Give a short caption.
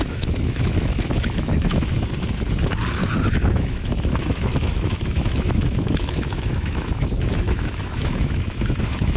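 Wind buffeting the microphone of a camera on a Trek mountain bike riding fast downhill over muddy singletrack, mixed with tyre noise on dirt and frequent knocks and rattles from the bike over roots and rocks.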